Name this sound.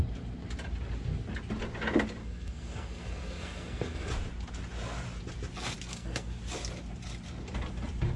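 climbing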